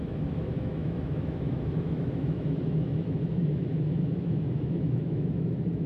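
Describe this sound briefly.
Car wash air-dryer blowers running, a steady loud roar heard from inside a pickup's cab, growing gradually louder.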